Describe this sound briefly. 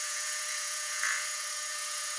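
Small hobby metal lathe running while the tool takes a facing cut across a welded steel workpiece: a faint, steady high-pitched whine and hiss.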